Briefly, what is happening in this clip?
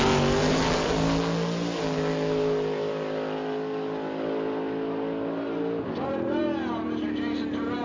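Drag car engines at high revs.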